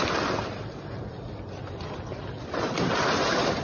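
Leaves and branches of a cacao tree rustling as a branch is handled, then a single sharp click about three seconds in with more rustling after it: a branch being cut off in pruning.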